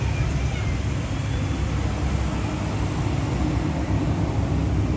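Steady low rumbling noise with a light hiss over it, even throughout.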